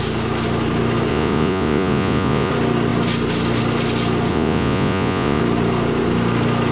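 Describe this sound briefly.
8 hp Briggs and Stratton single-cylinder engine of a chipper shredder running steadily after a carburetor cleaning.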